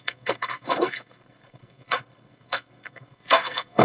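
Paper being handled and folded on a work surface: a cluster of short rustles in the first second, then a few sharp clicks, the loudest just before the end.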